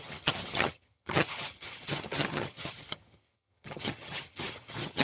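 Clothing foley made with Krotos Reformer Pro's jacket foley preset: fabric rustles and jacket movement, played back as several irregular bursts with short pauses between them. The bursts are driven by a spoken count, and none of the voice comes through.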